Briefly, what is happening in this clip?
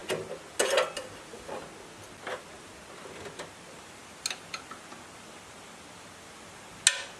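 Scattered clicks and knocks of metal parts being handled and fitted on a Changchai ZS1115 single-cylinder diesel engine during reassembly.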